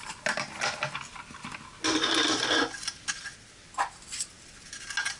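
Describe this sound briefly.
Hard plastic tiers of a coffee pod carousel being handled and fitted together: irregular clicks, clacks and light rattling in short bursts with brief pauses between them.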